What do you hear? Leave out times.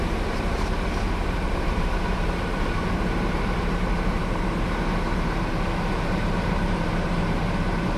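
Heavy farm-machinery diesel engine running steadily, a continuous drone with a few constant hum tones and no change in speed.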